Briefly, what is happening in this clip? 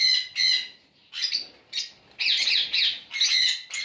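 Caged budgerigars and cockatiels chirping in short bursts with brief gaps between them.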